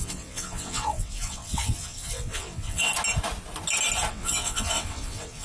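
Scattered knocks and clinks, with two louder clattering bursts with a ringing edge around the middle.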